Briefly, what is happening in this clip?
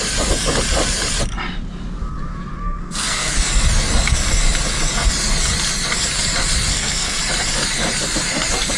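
Paintbrush scrubbing paint onto bare wooden door boards: a dry, hissing rasp in repeated back-and-forth strokes.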